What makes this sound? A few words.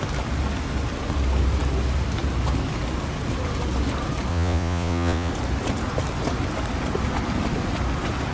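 rain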